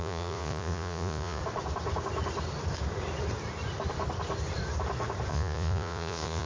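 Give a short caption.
Greylag goose grazing, tearing grass with its bill in short runs of rapid snips that come several times.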